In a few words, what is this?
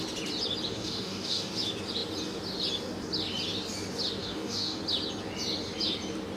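bird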